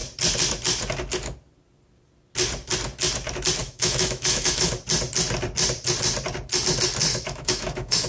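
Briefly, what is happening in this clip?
1955 Olympia SM3 manual typewriter being typed on in quick bursts of key strikes, with short pauses between runs.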